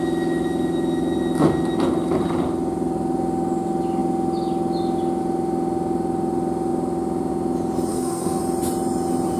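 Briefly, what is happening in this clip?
Southeastern Class 465 Networker electric train standing at the platform, its onboard electrical equipment giving a steady hum with a constant whine.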